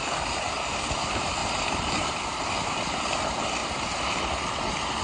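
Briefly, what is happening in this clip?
Wind buffeting the microphone.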